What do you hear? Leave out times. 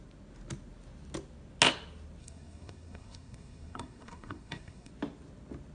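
Scattered light clicks and taps of hands and a small screwdriver working at a laptop's plastic base while its screws are taken out.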